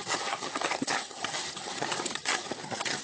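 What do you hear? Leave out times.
Large green leaves rustling and crinkling as they are folded around a parcel of rice and pressed against a woven plastic tarp: irregular soft crackles and taps.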